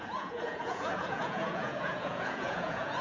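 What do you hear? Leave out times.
Audience laughing, a steady mass of many people's laughter and chuckles, with some talk mixed in.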